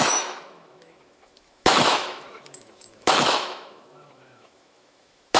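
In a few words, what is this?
handgun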